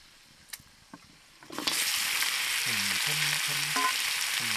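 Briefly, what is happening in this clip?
Pieces of pork hitting hot oil in an iron kadai.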